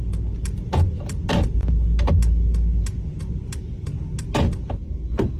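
Mercedes EQS 580 turn-signal indicator ticking steadily, about three ticks a second, over a low cabin hum. A few louder clicks of interior controls come in between, the sharpest about five seconds in.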